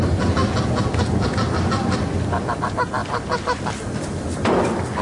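Domestic geese honking repeatedly in short calls over a low steady rumble, with a brief loud rush of noise near the end.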